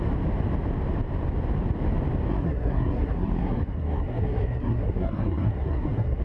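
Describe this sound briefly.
A moving car's steady road and wind noise, a low, even rumble that holds level throughout.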